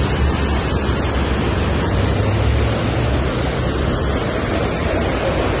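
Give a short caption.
River in flood rushing past: a steady, even rush of water, with an uneven low rumble underneath.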